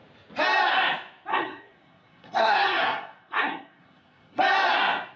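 A group of taekwondo trainees shouting together in time with a leg-raise exercise. There are three rounds about two seconds apart, each a long, loud group shout followed by a shorter single call.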